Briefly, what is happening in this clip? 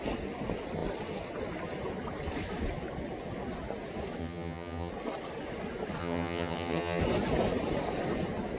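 Choppy sea water washing and lapping, a steady noise that swells and eases a little.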